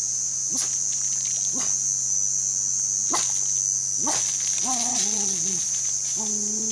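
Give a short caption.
Insects drone steadily at a high pitch, with a few sharp clicks scattered through.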